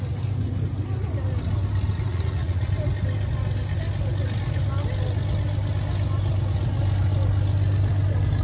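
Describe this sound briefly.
Red aerobatic biplane's piston engine and propeller running at taxi power.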